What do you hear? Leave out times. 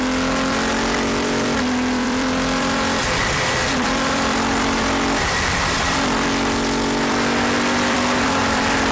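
Palmer Jaguar JP-LM race car heard from on board under hard acceleration: the engine note climbs repeatedly and drops back at each gear change, with steady wind and road noise underneath.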